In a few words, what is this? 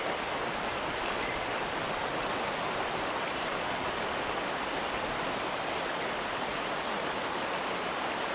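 stream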